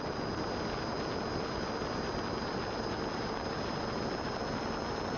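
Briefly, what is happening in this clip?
Steady motor and propeller drone with wind rush, heard from the onboard camera of an FPV radio-controlled model aircraft in flight, with a thin high whine held over it.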